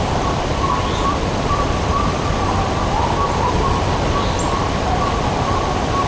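Pack of deer hounds baying in the distance: a continuous chorus of short, wavering calls over a steady outdoor hiss, the sound of the dogs running a deer on the drive.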